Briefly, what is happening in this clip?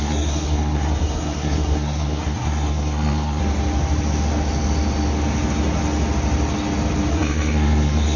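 Cable car gondola running along its cable.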